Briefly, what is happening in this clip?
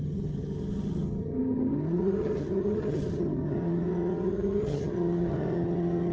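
Supercharged C7 Corvette's 6.2-litre V8 pulled hard from first gear.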